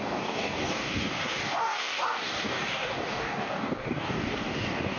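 Radio-controlled model airplane's engine running in flight overhead, a steady drone under rough noise, with two short rising-and-falling tones about one and a half seconds in.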